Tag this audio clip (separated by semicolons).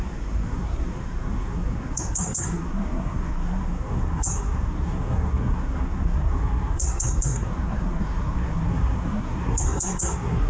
england; platform; plane; train; station; bitterne; railway